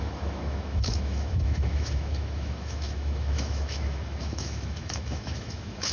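Footsteps on a dirt forest trail covered in dry leaves and twigs, with light crisp crunches about once a second over a low steady rumble.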